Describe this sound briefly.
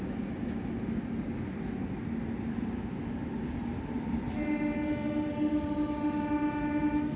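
Express train of LHB passenger coaches running past on the rails, a steady rumble of wheels on track.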